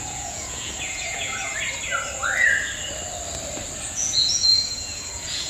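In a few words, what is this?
birds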